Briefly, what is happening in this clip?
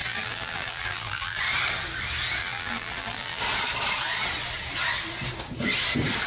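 Double E 1/18 RC monster truck's dual small electric motors and gears whirring as it drives about on a hard floor, surging up and down with the throttle, with a few sharp knocks.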